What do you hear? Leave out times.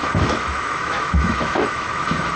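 A few light knocks and clunks, as of metal parts being handled, over a steady background hum.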